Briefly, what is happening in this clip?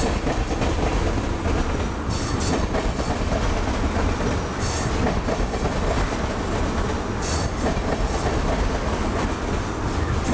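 Tank cars of a freight oil train rolling past close by: a steady rumble of wheels on rail.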